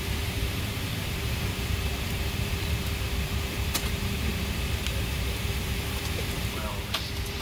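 Steady low rumble of a Boeing 777-300ER cabin parked at the gate, its air conditioning running, with a faint steady hum tone through it. A few light clicks stand out about three and a half and four and a half seconds in, and again near the end.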